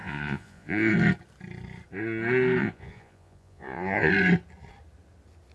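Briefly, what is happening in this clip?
Red deer stag roaring in the rut.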